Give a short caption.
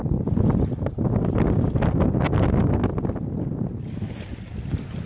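Wind buffeting the microphone in uneven gusts, with water sloshing at the shore.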